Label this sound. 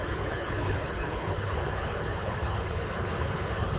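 foundry noise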